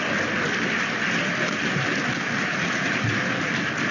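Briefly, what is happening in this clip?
Arena crowd cheering and applauding steadily, a dense hiss of clapping and voices.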